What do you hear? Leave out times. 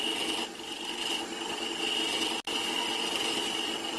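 Small wood lathe running steadily with a hand chisel cutting a spinning wooden chopstick: a constant high whine over the motor hum and the scrape of the cut.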